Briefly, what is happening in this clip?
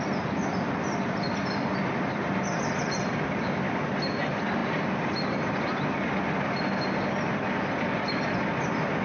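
Small birds chirping and singing in short repeated calls over a steady background of hiss and low hum.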